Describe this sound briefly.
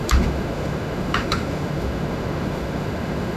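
A metal spoon clicking and scraping a few times against a ceramic plate as it cuts into a patty.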